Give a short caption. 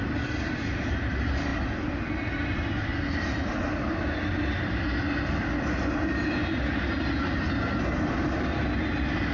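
Double-stack intermodal well cars rolling past at speed: a steady, loud rumble of steel wheels on the rails that keeps going without a break.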